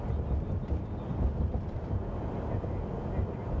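Steady low rumble of engine and road noise inside a vehicle's cabin while it drives at highway speed.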